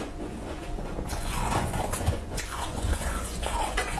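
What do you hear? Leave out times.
Close-miked crunching and chewing of freezer frost: ice crystals crackling and crushing between the teeth in a quick, continuous run of small cracks.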